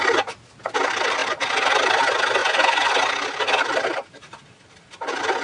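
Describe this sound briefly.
Bench belt sander running with a wood neck blank pressed against the belt, removing stock from its underside.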